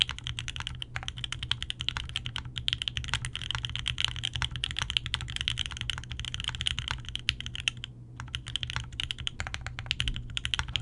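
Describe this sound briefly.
Continuous typing on a Leaf65 65% mechanical keyboard with lubed OP Black switches, an FR4 plate, case foam and CRP keycaps: a fast, even stream of keystroke clacks, broken by a few brief pauses.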